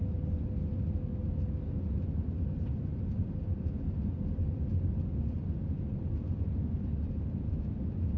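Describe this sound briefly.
Airbus airliner in flight: a steady, low jet-engine drone at an even level.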